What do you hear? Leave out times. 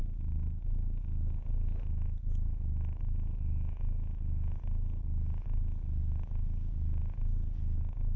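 Tabby kitten purring loudly and steadily, close up.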